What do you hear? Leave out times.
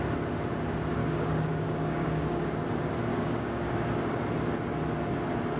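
A Boeing B-17G's four Wright R-1820 Cyclone nine-cylinder radial engines running steadily at climb power, heard inside the fuselage as one loud, even drone with a few steady held tones.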